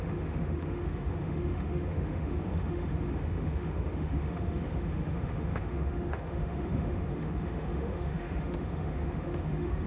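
Airbus A320 cabin noise while taxiing: the engines at idle give a steady low rumble and hum with a couple of steady tones. A few light clicks are heard around the middle and near the end.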